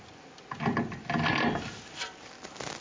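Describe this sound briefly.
Irregular metal clanks and knocks with short ringing, and scraping in between, as a heavy steel steering knuckle and hub assembly is handled and seated onto the suspension's lower and upper ball joints.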